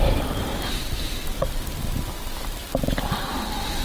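Steady low background noise with a soft rumble just after the start and a few faint clicks: one about one and a half seconds in, and two close together about three seconds in.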